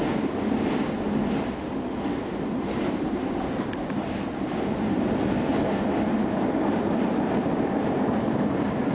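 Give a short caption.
Tatra tram heard from inside the passenger car while under way: a steady running rumble of motors and wheels on the rails.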